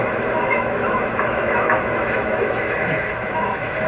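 A few light clicks of beads being set onto the pegs of a wooden board, with a sharper click just after the start, over a steady room hum.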